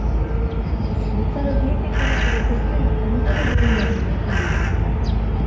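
Crows cawing: four harsh caws spaced about a second apart, with a single low thump near the middle.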